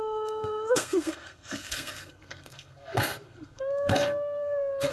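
A metal shovel striking and scraping stony ground, with two sharp loud strikes about three and four seconds in and lighter scrapes before them. Behind it, a long wailing call held steady on one pitch sounds for about a second at the start and again over the last second and a half.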